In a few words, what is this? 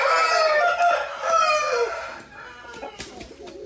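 rooster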